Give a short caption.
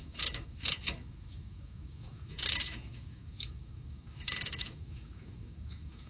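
Ratcheting wrench clicking as it tightens the brake-line bolt on a rear brake caliper.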